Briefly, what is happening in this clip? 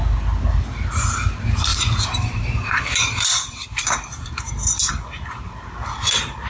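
A pen scratching short ruled lines on paper, with the steel square and steel ruler scraping and clinking as they are slid and set down between strokes. A steady low rumble runs underneath.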